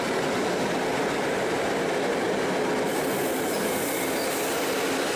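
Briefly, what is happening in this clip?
PKP Intercity passenger train hauled by an EU07 electric locomotive running into the station: the locomotive passes and a long line of coaches rolls by with a steady rumble and rattle of wheels on rail.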